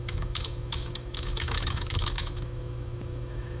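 Typing on a computer keyboard: a quick run of key clicks over the first two and a half seconds, then stopping, over a steady low hum.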